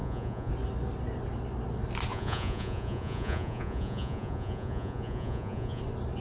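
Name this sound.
book page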